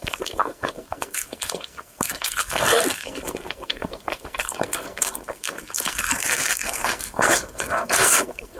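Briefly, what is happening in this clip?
Bites into a crisp-crusted cream puff, the pastry shell crunching and crackling, with chewing in between; irregular clicks and crackles throughout.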